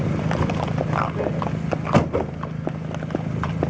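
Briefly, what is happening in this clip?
Many high heels clicking unevenly on asphalt as a line of women walks past, over a steady low hum.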